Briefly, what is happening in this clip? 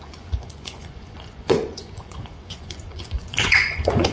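Hands squeezing, kneading and stretching a big batch of sticky slime mixed with glitter and beads, giving irregular wet squelches, clicks and pops.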